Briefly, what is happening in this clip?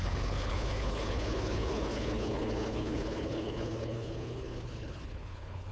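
Road traffic at an intersection: a steady low rumble of engines and tyres.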